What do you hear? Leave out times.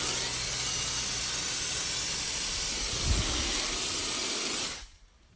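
Upturned can of keyboard cleaner (canned air duster) spraying through its straw.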